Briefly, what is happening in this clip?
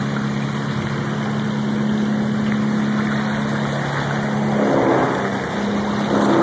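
A faint, steady low engine hum from a motor running in the background.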